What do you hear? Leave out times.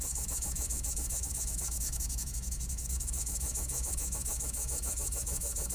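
Green marker rubbing on chart paper in rapid back-and-forth strokes as a box is shaded in, over a steady low hum.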